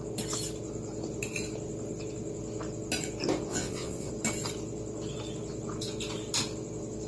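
Metal fork clinking and scraping lightly against a plate while gathering spaghetti in cream sauce: a few scattered short clicks, about one every second or so.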